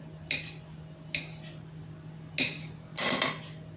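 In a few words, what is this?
knife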